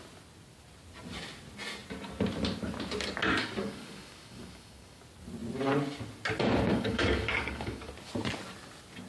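Painted cabinet doors being opened and knocked shut, several knocks and clatters, the loudest about six and a half seconds in.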